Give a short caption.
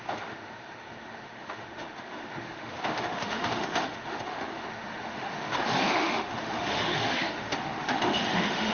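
Peterbilt 320 garbage truck's diesel engine running as the truck pulls up.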